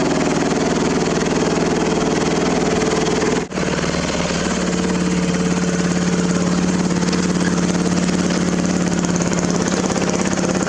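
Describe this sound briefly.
Poulan riding mower's engine running steadily and loud through a custom exhaust as the mower drives through flood water, with water splashing off the tires.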